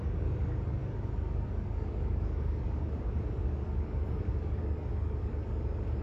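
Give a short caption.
MTR M-Train electric multiple unit running, heard from inside the carriage: a steady low rumble of wheels and running gear.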